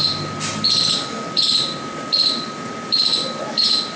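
An insect chirping at an even pace, six short high chirps, one about every three-quarters of a second, over a faint steady high whine.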